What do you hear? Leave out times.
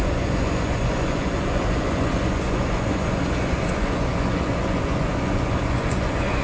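Heavy truck's diesel engine running steadily as it climbs a hill slowly, a deep continuous rumble heard from inside the cab.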